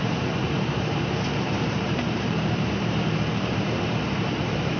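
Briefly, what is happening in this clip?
1998 IHI 28J mini excavator's diesel engine running steadily as the machine is driven on its tracks and turned.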